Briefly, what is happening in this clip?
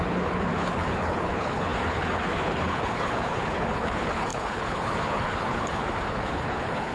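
Steady road traffic noise from vehicles crossing a large suspension bridge.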